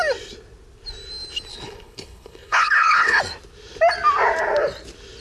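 A young dog whining in thin high tones, then letting out two loud, drawn-out barks, the first just before the middle and the second about a second later. The barking comes during a tug game and goes with the dog's excitement in it.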